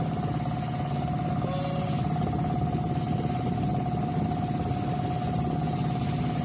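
Fishing boat's engine running steadily: a constant low drone with an even, steady tone above it.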